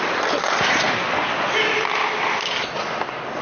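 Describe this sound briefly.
Ice hockey play in an indoor arena: skate blades scraping on the ice, with sticks and the puck clacking and several sharp knocks scattered through.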